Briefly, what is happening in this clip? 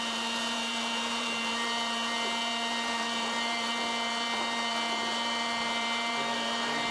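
Popcorn vending machine running while it makes a batch of popcorn: a loud, unchanging electric drone, a low hum with several high whining notes above it.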